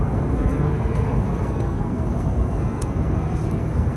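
Steady low outdoor rumble of traffic and wind noise, with a few faint sharp smacking clicks as sauce is licked off the fingers.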